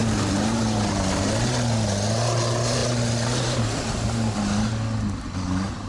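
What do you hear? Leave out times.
Sherp all-terrain vehicle's diesel engine running as it drives.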